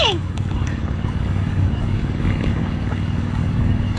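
Wind buffeting the microphone on open water: a steady low rumble with no distinct events.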